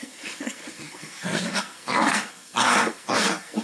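Terrier growling in about four short bursts over the second half, while tussling with a hoodie over its head.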